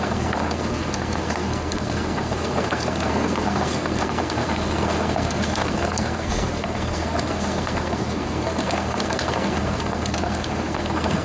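Rain falling during a thunderstorm: a steady hiss dotted with many sharp drop ticks, over a steady low hum.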